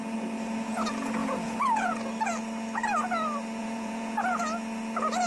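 An animal giving a series of short, high whining calls, most of them falling in pitch, repeating every half-second to a second, over a steady low hum.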